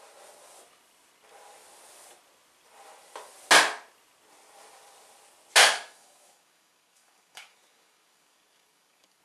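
Soft, repeated swishes of a hairbrush drawn through long hair, broken by two loud, sharp bangs about two seconds apart and a fainter third one a little later.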